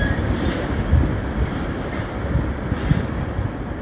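A freight train of rail tank wagons rolling away along the track. Its wheels rumble steadily, with a few short knocks, and the sound slowly fades.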